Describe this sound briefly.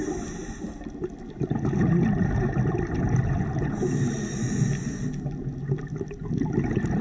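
Scuba diver breathing through a regulator underwater.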